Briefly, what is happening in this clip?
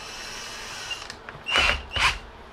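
Ingco cordless drill, fitted with a new 550 motor, spun in short spurts of the trigger while its keyless chuck is held by hand to tighten a 10 mm bit.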